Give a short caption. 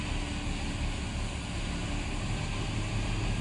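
Diesel engine of a Caterpillar wheel loader running hard to drive a Larue D60 loader-mounted snow blower that is blowing snow into a dump truck, with the truck's diesel running alongside. A steady low drone, with a higher hum that fades in and out.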